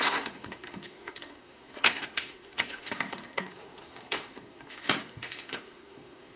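Irregular sharp clicks and taps of front-panel buttons and the power switch being pressed on a Rigol DG1022U function generator as it is powered up for testing. A faint steady tone runs under them.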